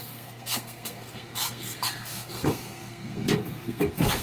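Scattered light clicks and knocks of a line and parts being handled in a truck's engine bay, coming more often near the end, over a faint steady low hum.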